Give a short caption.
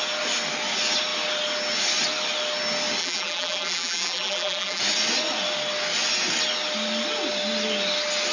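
Vacuum cleaner running steadily with a constant motor whine, the hiss of its suction surging again and again as the nozzle is worked over a cat's fur.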